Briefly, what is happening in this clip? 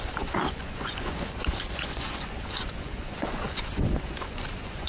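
Close-miked sounds of eating by hand: scattered wet clicks of chewing, and fingers kneading rice and curry on a dry palm-sheath plate.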